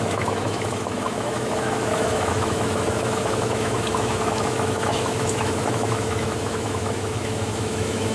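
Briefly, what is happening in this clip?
Pempek fish cakes deep-frying in hot oil in a pan: a steady bubbling sizzle with scattered small pops and crackles, over a faint steady hum.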